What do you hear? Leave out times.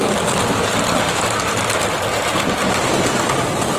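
Model railway train running along the layout's track: a steady, fairly faint rolling sound with a few faint clicks.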